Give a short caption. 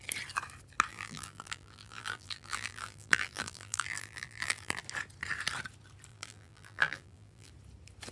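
Pink glitter slime being squeezed from its tub and kneaded by hand, giving sticky crackling and popping clicks.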